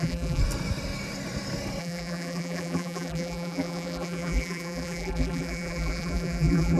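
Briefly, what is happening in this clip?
Kidzone 6V electric ride-on bumper car driving over concrete: a faint steady motor whine over a low, uneven rumble, which begins abruptly a moment in.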